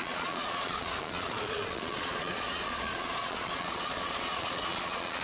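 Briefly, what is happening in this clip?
Small electric gear motor of a cardboard RC toy truck whirring steadily as it drives, with its cardboard wheels rolling over paving tiles.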